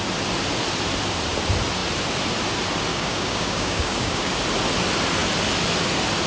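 Strong wind: a steady rushing noise of wind on the microphone and through the garden foliage, with a low rumble and a couple of soft bumps.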